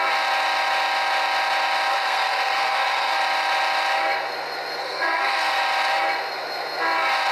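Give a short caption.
Sound-decoder diesel air horn of an HO-scale GP39-2 model, a five-chime horn the owner takes for an S5T or RS5T, played through the locomotive's small speaker.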